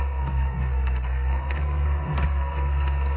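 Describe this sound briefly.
Small racing outboard engine of a stock outboard hydroplane running steadily at low speed, with frequent short sharp knocks over it.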